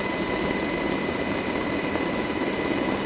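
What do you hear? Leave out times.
Sikorsky HH-60G Pave Hawk's twin turboshaft engines and rotor drive running steadily, heard from inside the cabin: a constant rush with a steady high-pitched whine.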